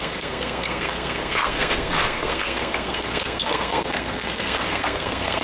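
A person biting into a grilled chicken sub and chewing, with soft, scattered mouth clicks.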